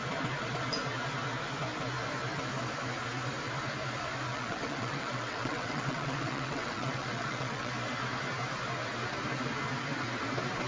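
A diesel engine running steadily, with no change in speed.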